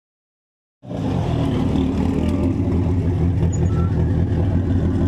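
Ford Escort Cosworth rally car's turbocharged four-cylinder engine idling steadily. It cuts in abruptly about half a second in.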